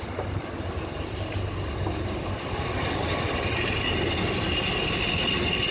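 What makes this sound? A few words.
tram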